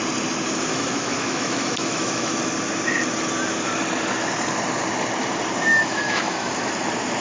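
An engine running steadily in the distance under steady outdoor noise, with a single sharp click about one and a half seconds in.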